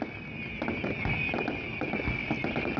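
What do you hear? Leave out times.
Aerial fireworks going off in rapid, unbroken succession: many bangs and crackles overlap with no pause, over a steady high-pitched hiss.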